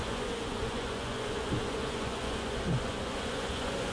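Honeybees buzzing in a steady hum over an open hive. Twice a single bee passes close, its buzz briefly dropping in pitch.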